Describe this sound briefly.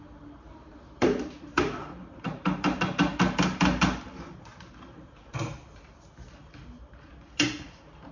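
A spatula knocks and scrapes against a Bimby's plastic Varoma steaming tray as steamed clams are tipped off it into the machine's mixing bowl.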